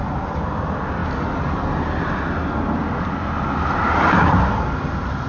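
Steady low hum of a parked car's engine idling, heard from inside the cabin. About four seconds in, a louder whoosh swells and fades as a vehicle passes outside.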